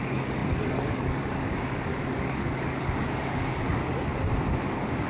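Steady wind rumbling on the microphone over the wash of surf breaking on the beach below, with a faint low steady hum underneath.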